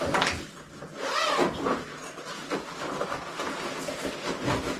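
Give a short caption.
A camping chair's carry bag being opened and the packed chair pulled out: rustling and scraping of fabric.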